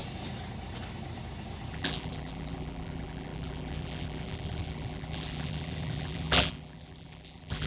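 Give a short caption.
MAN D2866 six-cylinder diesel of a 2003 MAN NL263 low-floor city bus heard from inside the passenger cabin, running as the bus drives.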